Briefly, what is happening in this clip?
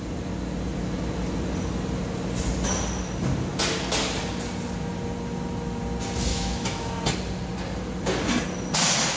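Press brake running with a steady hum while its ram bends a sheet of 1/8-inch 5052 aluminium over a 3D-printed PLA punch. Several short hissing bursts and a few clicks sound as the ram cycles.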